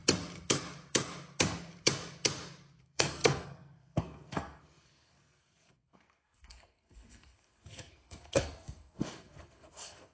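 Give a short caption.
Electric staple gun firing staples into a carpet runner on wooden stairs.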